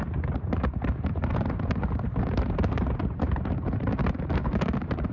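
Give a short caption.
Large fireworks display at its height: an unbroken barrage of overlapping shell bursts, the low booms running together with no pause.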